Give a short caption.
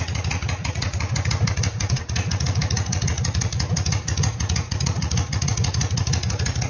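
2002 Yamaha V-Star 1100's air-cooled V-twin idling steadily with no mufflers, exhaust pulsing loudly straight out of the open header pipes.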